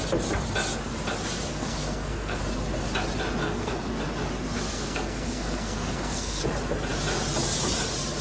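Old steam train on a rack railway running slowly, heard from on board: a steady rumble with wheel clicks and rattles, and a strong hiss that swells for a couple of seconds near the end.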